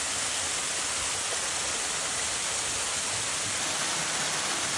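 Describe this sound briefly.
Small waterfall cascading over rocks into a pool: a steady rush of falling water.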